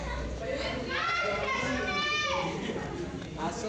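Children's voices: high-pitched calls and chatter, loudest from about one to two and a half seconds in.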